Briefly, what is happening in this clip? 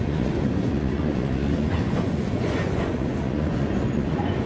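Mixed freight train of tank cars, autoracks and covered hoppers rolling past at close range. Its steel wheels make a steady loud rumble on the rail, with clickety-clack over the rail joints and many sharp metallic clicks.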